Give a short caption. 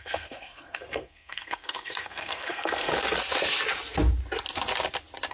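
Clear cellophane bags around model-kit parts crinkling and rustling as they are handled and pulled out of the box, with a few knocks.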